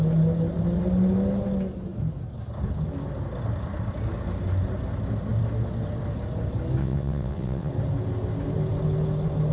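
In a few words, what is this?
bus engine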